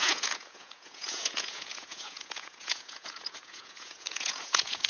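Irregular rustling and crinkling, with scattered small clicks and knocks, the loudest patch at the very start.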